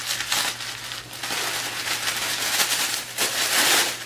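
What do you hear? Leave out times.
Continuous crinkling and rustling of white wrapping being pulled open by hand, close to the microphone.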